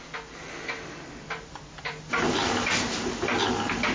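Old solenoid-powered beam engine running, its mercury-switch breaker rocked by a rod from the beam: light irregular clicks and knocks from the linkage, faint at first and louder from about two seconds in, over a low mains hum.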